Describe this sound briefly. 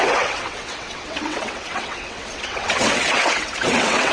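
Water splashing in a run of irregular surges.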